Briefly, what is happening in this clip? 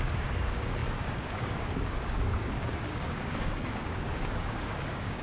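Wind buffeting the microphone outdoors: a steady, fluctuating low rumble with an even hiss above it.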